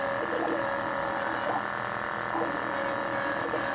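Hyrel Engine HR 3D printer printing: its stepper motors give a steady whine of several tones, with short changes in pitch about once a second as the moves change.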